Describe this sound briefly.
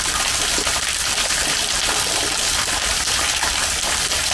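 Water falling down a small waterfall: a steady hiss of water with many small splashes.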